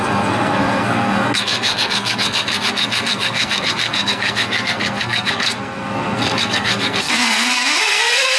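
Metal lathe running, then a file rasping in rapid, rhythmic strokes against the bore of a spinning steel disc. Near the end a drill press bites into the steel washer's hole with a continuous cutting noise whose pitch dips and then climbs.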